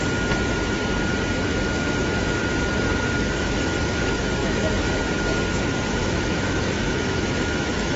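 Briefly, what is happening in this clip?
Steady whir of airblown inflatables' blower fans running, a low rushing noise with a thin steady high tone over it.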